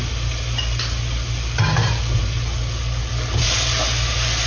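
Ground masala paste frying and being stirred into onion and tomato in a hot clay pot with a wooden spatula. Two sharp knocks come about two seconds in, and the sizzling gets louder from about three and a half seconds.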